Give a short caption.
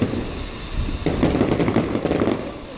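Weco Yin & Yang fountain firework burning: a continuous spray of sparks with dense, rapid crackling over a steady hiss.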